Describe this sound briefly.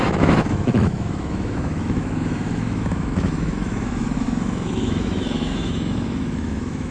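Steady hum of road traffic, engines running without let-up.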